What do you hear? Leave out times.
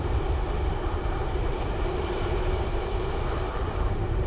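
Wind buffeting the microphone of a moving bicycle, over a steady hum from the tyres rolling on the road.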